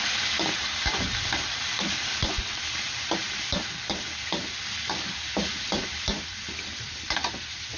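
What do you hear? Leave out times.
Pork and water spinach (kangkong) stalks sizzling in a frying pan with a steady hiss.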